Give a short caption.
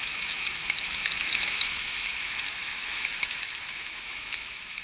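Go-kart running on a wet track, heard from an onboard camera: a steady rush of wind and tyre spray full of crackling drops, with the kart's engine faintly rising and falling in pitch as it speeds up and slows for the corners.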